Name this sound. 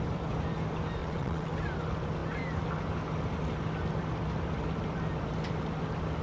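bird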